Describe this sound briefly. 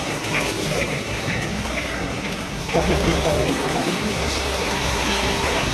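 Heavy rain pouring down in a storm.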